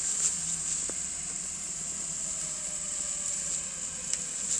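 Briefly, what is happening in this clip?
A vehicle engine idling steadily.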